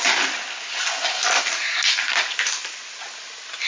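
Soft rustling and a few light clicks of a hand rummaging in a fabric backpack pocket and taking out a small glass perfume bottle. The handling falls almost silent just after three seconds in.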